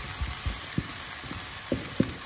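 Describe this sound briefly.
Oil, onion and green chili sizzling in a non-stick frying pan on a high gas flame while shredded boiled chicken is scraped in from a steel bowl with a plastic spoon and stirred, with light scrapes and taps.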